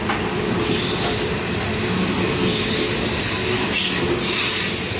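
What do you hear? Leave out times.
Coal hopper wagons of a freight train rolling past steadily, a continuous rumble and rattle of steel wheels on rail with scattered clicks.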